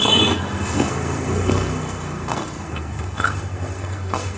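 A person biting into a crisp waffle spread with chocolate and chewing it, with short crunching clicks and mouth noises, over a low steady hum.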